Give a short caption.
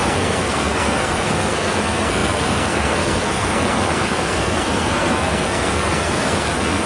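Steady rush of a small mountain stream's flowing water.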